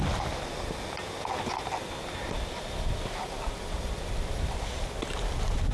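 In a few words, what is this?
wind noise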